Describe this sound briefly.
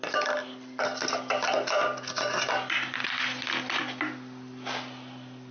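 A plastic funnel clatters and knocks as it is fitted into a scooter's fuel filler neck and a plastic bottle is handled.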